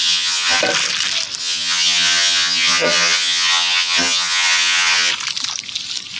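Dense wet scraping and rustling as a knife scrapes the feathers off a scalded bird carcass in a metal basin of water, with a few short sharper strokes.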